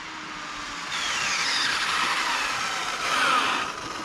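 Arrma Typhon GT RC car's brushless electric motor whining at speed with tyre hiss on asphalt as the car runs in. The whine falls in pitch as it slows and is loudest nearly three and a half seconds in. By the owner's ear the motor is not reaching its peak potential.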